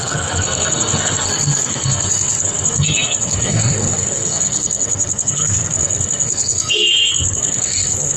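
A steady, high-pitched insect-like trill, pulsing finely, with two short chirps about a third of the way in and again near the end, over faint low knocks.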